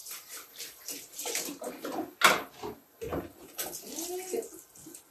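Tap water running and splashing in a utility sink as glass jars are washed by hand, with irregular knocks and clinks of the glass and a brief squeak about four seconds in.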